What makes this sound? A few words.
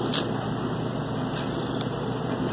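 room tone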